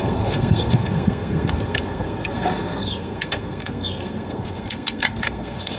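Sharp plastic clicks and light handling rattles as hands pull and shift the hoses and wiring loom around an engine's tandem pump. The clicks come in a quick run from about three and a half seconds in, and the loudest falls near the end.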